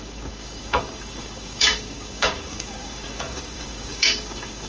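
A plastic slotted spatula knocks against the side of a metal pot four times while turning bara in hot oil. Each knock is a sharp click, and the oil sizzles faintly between them.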